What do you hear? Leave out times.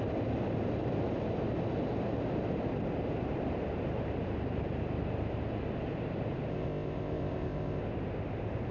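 Steady rushing beach ambience of wind and ocean surf, with a low rumble underneath.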